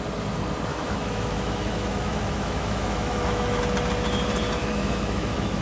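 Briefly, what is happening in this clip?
Diesel engine of a tandem steel-drum asphalt roller running as it drives past on fresh asphalt.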